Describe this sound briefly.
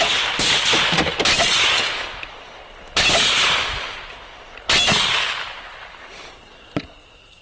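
Rapid rifle fire from two shooters: a dozen or more loud shots in quick succession, each trailing off in an echo.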